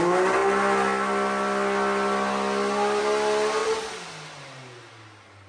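Can-Am Maverick X3's turbocharged three-cylinder engine at full throttle on a chassis dyno, revs jumping up and then climbing steadily for about four seconds. The throttle then closes and the engine winds down and fades.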